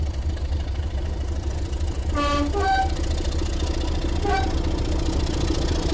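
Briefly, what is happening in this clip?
Diesel locomotive hauling a passenger train past, its engine running steadily.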